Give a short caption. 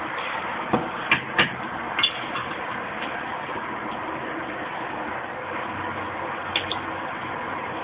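Homemade coil-pipe burner stove running with a steady rushing noise.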